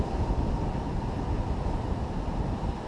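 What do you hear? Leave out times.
Steady wind rush buffeting the microphone of a camera mounted on a hang glider as it climbs under aerotow behind an ultralight tug.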